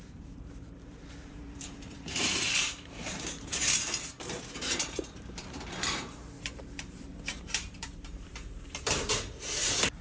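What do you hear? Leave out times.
Steel slotted-angle shelving frame rattling and clanking as it is picked up and handled, with many sharp metal knocks throughout.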